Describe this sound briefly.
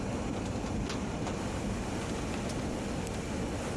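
Strong thunderstorm wind rushing and rumbling steadily, with a few scattered sharp ticks.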